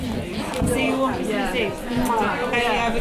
The Terrace, Lydham, Bishops Castle, UK - Friday market
Friday town market just before Christmas, 2019. Carolers in the corner, and general hub-bub of people buying produce, etc.
England, United Kingdom, 20 December 2019